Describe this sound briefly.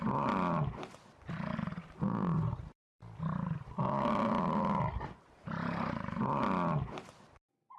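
American bison bellowing: about five loud, deep calls in quick succession.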